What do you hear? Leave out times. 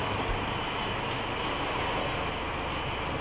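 Steady rushing background noise.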